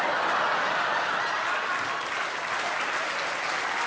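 A large audience applauding steadily, clapping that starts just as the last spoken line ends.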